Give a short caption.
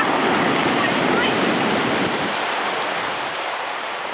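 Ocean surf breaking and washing up a pebble beach in a steady rush.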